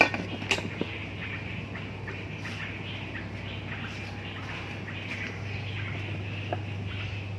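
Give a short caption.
Aluminium steamer lid and pot clattering.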